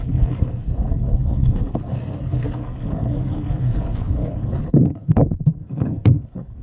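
Wind buffeting the microphone and a kayak paddle splashing through choppy sea water with each stroke. About five seconds in come several sharp knocks as the paddle is laid down across the kayak.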